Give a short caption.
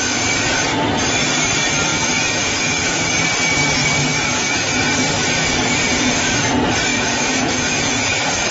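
Metal lathe working a coarse thread on a spinning steel shaft: a loud, steady scraping grind of metal on metal with high whining tones.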